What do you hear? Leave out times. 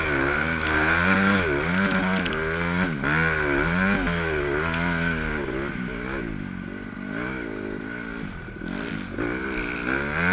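Dirt bike engine heard from the rider's own machine, revving up and dropping back again and again as the rider accelerates and shuts off along the track.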